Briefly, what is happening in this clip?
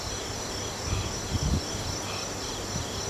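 Insects trilling steadily, a fast pulsing chirr repeated without pause, over light hiss and a low steady hum.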